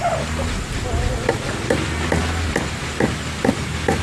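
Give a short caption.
Hammer blows driving thin bamboo stakes into dry ground.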